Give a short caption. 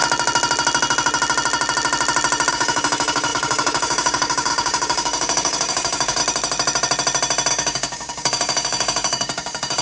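Homemade thermoacoustic hot-air engine running.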